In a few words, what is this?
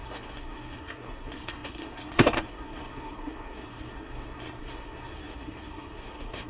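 hum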